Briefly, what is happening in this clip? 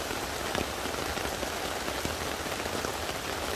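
Heavy rain pouring steadily, drumming on an umbrella and on a tarp shelter over a tent.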